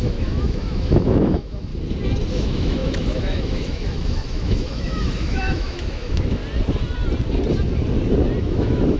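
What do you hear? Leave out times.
Wind buffeting an action camera's microphone: a loud, uneven low rumble that swells and drops.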